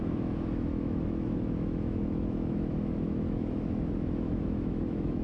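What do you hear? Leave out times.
Yamaha WR250R's single-cylinder engine running under way.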